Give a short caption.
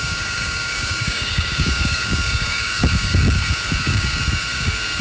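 Small DC motor spinning a plastic fan on a homemade mini air conditioner, running with a steady high whine and hiss.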